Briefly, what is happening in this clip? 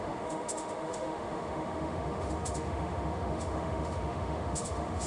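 Diesel locomotive's engine running steadily, heard from inside the cab: a loud even drone with a steady hum over it and a few light clicks scattered through.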